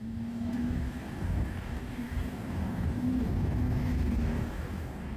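A motor vehicle driving past, its engine a steady hum with a low rumble that grows louder toward about four seconds in and then fades.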